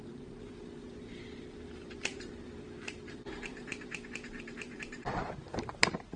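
Hair-cutting scissors snipping through a lock of wet hair: a single click, then a run of quick snips a little past the middle, over a steady low hum. Near the end the hum stops and there is louder rustling from hair being handled.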